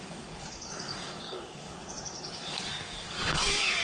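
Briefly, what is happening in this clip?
Baitcasting reel cranked by hand to retrieve the lure.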